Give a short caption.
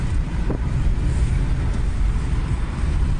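Steady low road and wind noise inside a car cruising at highway speed.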